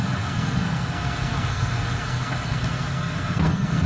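A steady low background hum, then a single sharp knock about three and a half seconds in as an old corded drill is set down on the wooden workbench.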